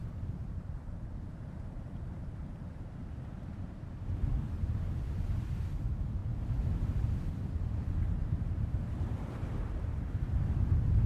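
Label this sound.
ocean waves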